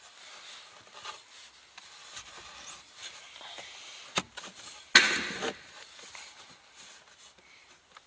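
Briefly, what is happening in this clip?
A pleated paper cabin air filter is slid and pushed into its plastic housing in an Opel Zafira's heater box, giving scattered scraping, rustling and small plastic clicks.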